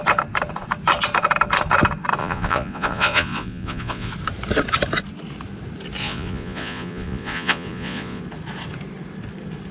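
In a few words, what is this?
cap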